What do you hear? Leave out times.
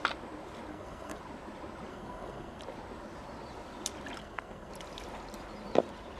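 Hands working freshwater mussel shells and pearls: scattered sharp clicks and knocks, with short bursts of splashing water.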